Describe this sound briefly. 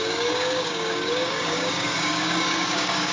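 Singer 401G sewing machine's electric motor running steadily while winding a bobbin, a continuous whir.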